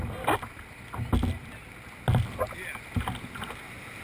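Kayak paddling: irregular knocks and splashes of the paddle striking the water and the hull, over rushing water from a small weir.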